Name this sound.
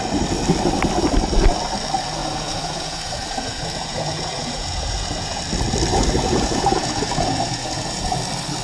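scuba bubbles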